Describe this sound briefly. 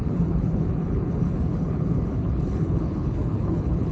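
Steady low rumble of an airliner's jet engines and airflow heard from inside the passenger cabin.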